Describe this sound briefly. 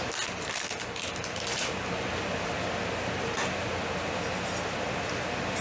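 Plastic bag crinkling and rustling.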